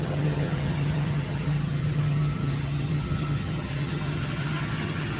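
A steady low rumble under an even background hiss, with a thin high tone sounding for a couple of seconds around the middle.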